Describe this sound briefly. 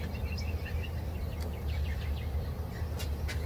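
Harsh bird calls, like crows cawing, come in short series of three or four several times over a steady low hum, with a few light knocks.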